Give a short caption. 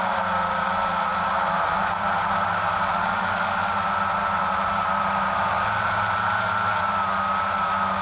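A drone's propellers and motors whining steadily as it flies and hovers, heard from its own onboard camera, the pitch wavering slightly with a lower hum underneath.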